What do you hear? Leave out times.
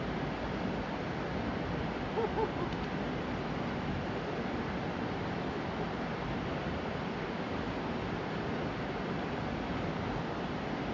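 Water pouring down a concrete dam spillway and churning in the pool below: a steady rushing noise.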